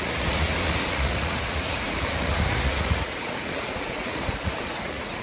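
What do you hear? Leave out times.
Sea waves washing and breaking over low rocks along the shore, a continuous surf that swells and eases.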